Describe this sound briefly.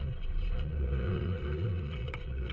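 Trailmaster 150 go-kart's small single-cylinder engine running and revving up and down as the kart drives over rough dirt, the pitch rising and falling several times.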